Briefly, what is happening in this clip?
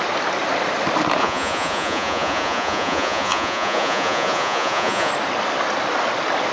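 Steady rush of a flowing river.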